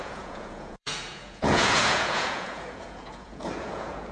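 Earthquake shock table delivering an impact shock to a half-scale stone masonry model house: a loud bang about one and a half seconds in that dies away over about two seconds, following the fading tail of an earlier bang.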